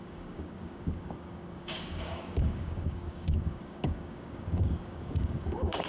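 Baseball bats striking pitched balls in batting cages: a run of sharp cracks about half a second to a second apart, starting about two and a half seconds in, the loudest near the middle. A faint steady hum runs underneath.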